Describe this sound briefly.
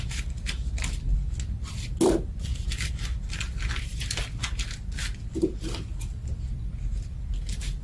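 Scissors snipping through white paper in quick runs of short cuts as strips of fringe are cut, with paper rustling and a few louder, sharper clicks.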